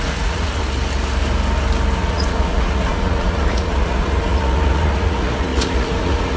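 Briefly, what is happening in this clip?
2011 Jeep Wrangler's 3.8-litre V6 idling steadily.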